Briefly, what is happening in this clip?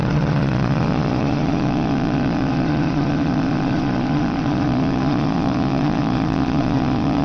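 Rotax 532 rotary-valve two-stroke twin running on a test stand, turning a 60-inch three-blade propeller through its 2.58:1 gearbox.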